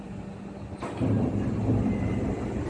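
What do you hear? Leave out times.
Shin-Keisei 8800-series electric train standing at the platform with a steady hum.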